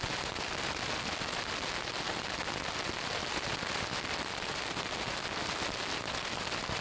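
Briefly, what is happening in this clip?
Heavy rain falling steadily, with a few sharper drops standing out.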